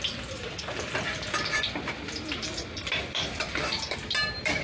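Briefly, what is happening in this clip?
Eggplant slices sizzling in hot mustard oil in a steel wok, with repeated scrapes and clinks of a steel spatula against the pan as the fried slices are lifted out.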